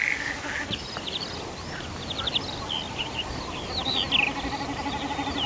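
A small songbird singing a rambling phrase of quick, varied high chirps and slurred notes, starting about a second in. A short buzzy note sounds at the very start.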